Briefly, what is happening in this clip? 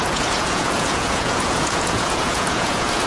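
Steady rain falling.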